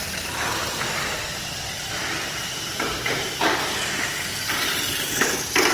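Tamiya Mini 4WD car running on a plastic multi-lane track: a steady high-pitched whir of its small electric motor and gears, with several sharp clacks from the car striking the track walls, bunched a few seconds in and again near the end.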